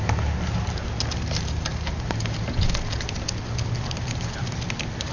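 A hamster gnawing at a strip of magazine paper: rapid small crackling clicks of teeth tearing paper, over a low steady hum, with one dull thump about two and a half seconds in.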